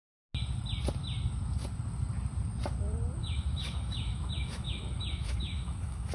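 A knife knocks on a wooden board as ingredients are cut by hand, a few sharp separate knocks, over a steady low rumble. In the middle a bird calls with a quick run of about seven falling notes. The sound drops out for a moment at the very start.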